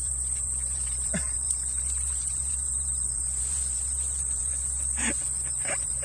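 Insects chirring in a steady, high-pitched chorus over a low steady hum, with a few brief faint sounds about one and a half seconds in and near the end.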